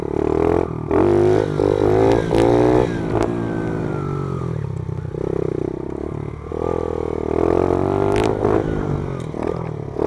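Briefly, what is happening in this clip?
Small four-stroke single-cylinder pit bike with an FMF exhaust, ridden hard around a dirt track: the engine revs rise and fall over and over as it accelerates and backs off, with scattered knocks from the bumps.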